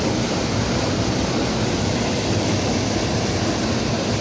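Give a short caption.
Waterfall and river water rushing steadily.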